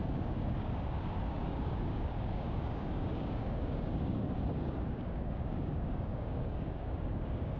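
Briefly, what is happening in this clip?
Steady wind rushing over the microphone of a skier's camera moving downhill, mixed with the hiss of skis sliding on groomed snow.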